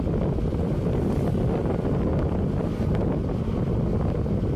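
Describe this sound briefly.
Steady, loud wind buffeting the microphone of a camera riding on a moving motorcycle, with the bike's running noise blended in beneath it.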